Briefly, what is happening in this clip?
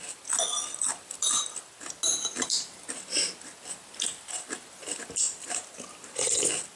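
Spoons clinking and scraping against ceramic bowls while eating, in scattered sharp clicks.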